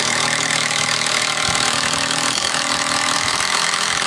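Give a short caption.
Cordless drill-driver working into the timber wall of a summer house through a strut channel: a few short trigger bursts.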